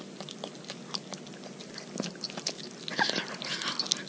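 A dog chewing a chicken foot: a run of faint, irregular crunches and clicks as it bites through the bones.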